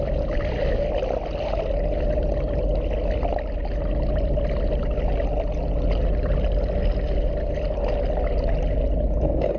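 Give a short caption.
Action camera plunged into the sea beside a moving boat.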